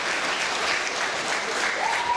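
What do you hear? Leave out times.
Audience applauding steadily, dense clapping with no break.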